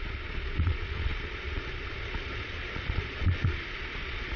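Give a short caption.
Skeleton sled running fast down an ice track: a steady rush from the steel runners on the ice and the air, broken by many sharp low thumps and knocks as the sled jolts along.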